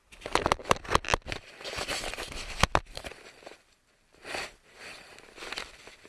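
Handling noise from an action camera in a plastic waterproof housing: a burst of knocks, clicks and crackly scraping in the first half, then two softer rubs a few seconds later.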